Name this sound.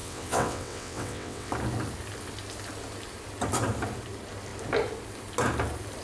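stir-frying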